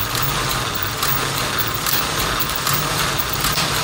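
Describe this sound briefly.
Lionel BR-50 O-scale model steam locomotive standing still, giving a faint, steady hiss with scattered light ticks.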